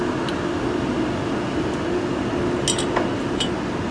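Steady hum of shop ventilation, with a few faint metallic clicks as a steel rule is set against the jaws of a lathe's four-jaw chuck, mostly around three seconds in.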